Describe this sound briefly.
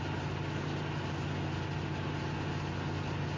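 Steady hum and hiss of running equipment.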